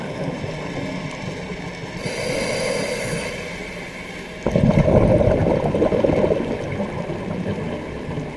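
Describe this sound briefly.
A scuba diver breathing through a regulator, heard underwater. A gurgle of exhaled bubbles comes first.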